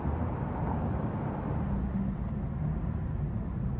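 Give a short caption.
Steady low rumble of outdoor street noise, with no distinct events.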